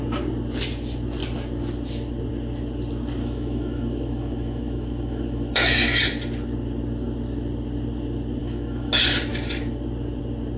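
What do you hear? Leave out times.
A spoon scraping and clinking against a glass baking dish while spreading a ground-beef and vegetable filling, in four short spells.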